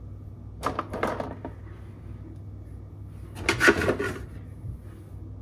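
Handling noise from unboxing packaging: a PVC figure set down in a clear plastic blister tray and a cardboard box turned on a wooden tabletop. There are two short bursts of clicking and rustling, about half a second in and again about three and a half seconds in, the second louder.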